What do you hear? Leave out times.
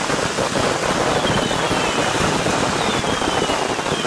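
A mass of fireworks going off at once in a dense, continuous crackle of bangs.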